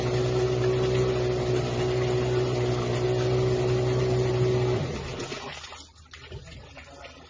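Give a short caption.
Honda-engined portable water transfer pump running steadily at a constant pitch, pumping water out of the bilge.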